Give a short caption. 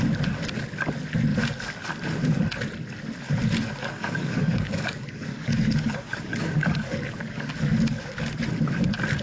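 Double sculling shell under way.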